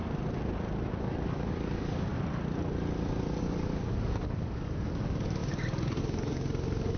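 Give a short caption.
Go-kart engine heard from on board, running hard throughout, its pitch rising and falling as the kart accelerates out of corners and slows into them.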